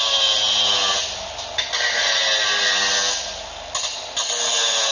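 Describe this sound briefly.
Cordless angle grinder starting up.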